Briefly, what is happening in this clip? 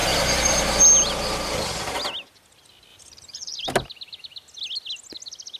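Ford Fiesta sedan pulling in and slowing to a stop, its engine note falling.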